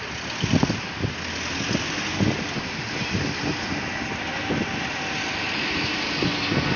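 Traffic noise of a city street, with a vehicle's engine hum and the passing wash of cars. A few low thumps stand out, the loudest about half a second in.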